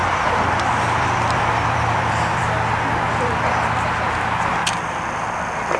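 Indistinct murmur of people talking in the background over a steady low hum, with no clear voice standing out.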